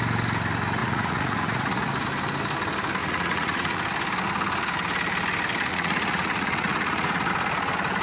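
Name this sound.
tractor engine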